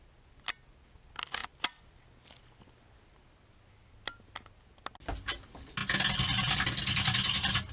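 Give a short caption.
Scattered knocks and clicks of hand tools and wood being handled on a workbench.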